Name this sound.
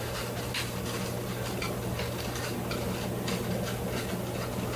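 hum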